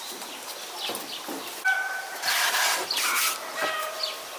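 A chicken clucking in short calls, with a louder, harsher squawk about two and a half seconds in, over faint chirping of small birds.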